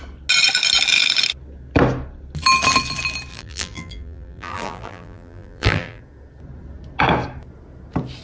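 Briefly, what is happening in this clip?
Kitchen and tableware sounds.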